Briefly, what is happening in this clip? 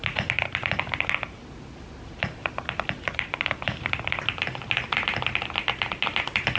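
Typing on a mechanical keyboard.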